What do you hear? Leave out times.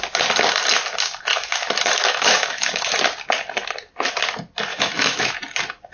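Cardboard cereal box opened by hand, with scattered light clicks and rustles.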